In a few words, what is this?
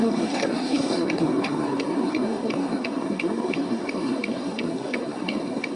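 turn signal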